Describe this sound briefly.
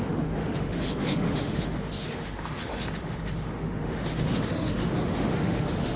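Harbour ambience laid over silent film: a steady low hum of a ship's engine under a noisy wash.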